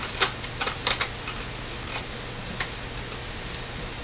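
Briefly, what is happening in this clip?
Irregular small clicks and taps from handling the needle and presser-foot area of a small plastic sewing machine that has jammed.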